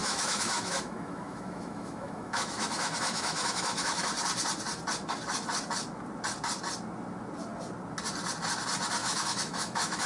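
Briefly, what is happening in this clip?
Paintbrush scrubbing oil paint onto a canvas in quick back-and-forth strokes, in several runs with short pauses between them.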